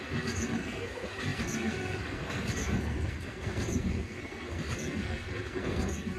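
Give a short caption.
Loaded coal hopper cars of a freight train rolling past close by: a steady, heavy rumble of steel wheels on rail with a regular clicking as the wheels pass over rail joints.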